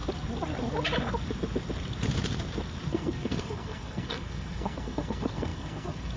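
A flock of chickens clucking in short, scattered calls while they forage, with one louder, sharper call about a second in.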